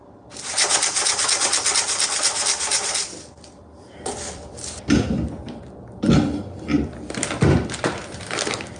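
Dry rice and pasta rattling inside a Rice-A-Roni cup shaken rapidly for about three seconds, followed by a few separate knocks and handling bumps.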